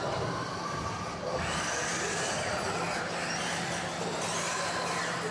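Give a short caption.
Several 2WD electric RC racing cars running laps, their motors whining and rising and falling in pitch as they accelerate and brake, with voices in a hall behind them.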